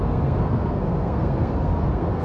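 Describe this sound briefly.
Steady low rumble and rushing noise aboard a car ferry under way as it comes into port, with a faint steady high tone running through it.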